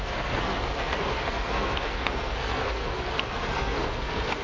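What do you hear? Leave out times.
Heavy tropical rain pelting a car's roof and windshield, heard from inside the moving car, over a steady low rumble of engine and road.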